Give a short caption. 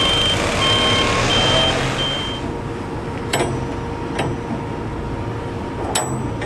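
A diesel tractor-trailer hauling a shipping container runs as it manoeuvres.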